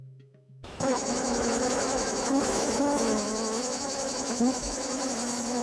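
Many bee-like flying insects buzzing, the buzz wavering up and down in pitch as they fly close, over a steady high chirring. It starts suddenly about a second in.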